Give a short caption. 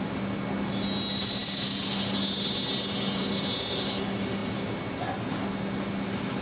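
A CNC spindle runs a carbide drill/thread mill cutting cast aluminum, with a steady low hum and a steady high tone.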